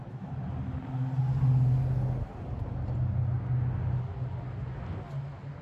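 A motor vehicle engine running close by on a busy street, a steady low hum that is loudest about two seconds in, over general traffic noise.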